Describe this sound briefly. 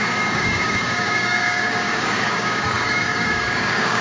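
A 1956 Electrolux Automatic E canister vacuum cleaner running steadily with a constant high whine as its floor nozzle picks up scattered white bits from a rug.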